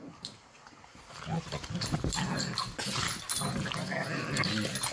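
Two dogs play-fighting, making low growls that start about one and a half seconds in and carry on in short broken runs.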